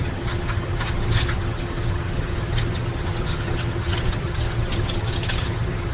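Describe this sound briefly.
Crinkled aluminium foil crackling and rustling as foam parts are handled and pressed down on it: an irregular run of crackles with short hissing rustles, over a steady low electrical hum.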